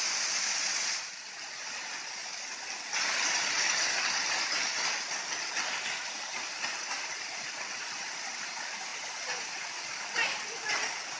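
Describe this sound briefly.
Waterfall: water pouring over a rock ledge and splashing into the pool below, a steady rushing hiss.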